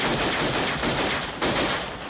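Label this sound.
gunfire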